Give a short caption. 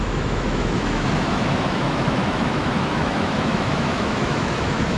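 Steady rush of a waterfall and water running over rocks, an even hiss.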